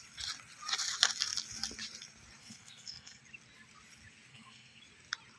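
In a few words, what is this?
grass rustling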